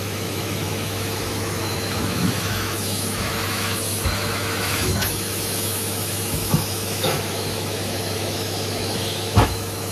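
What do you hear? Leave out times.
Numatic Henry cylinder vacuum cleaner running steadily, its motor humming under a constant suction hiss as the crevice tool and wand are drawn along a bed base and carpet. Several short knocks as the tool bumps against the bed base and floor.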